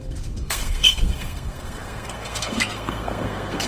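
A car driving over a level crossing, with tyre and engine noise and a few sharp clinks. At the very start comes the brief low rumble of a freight train moving away.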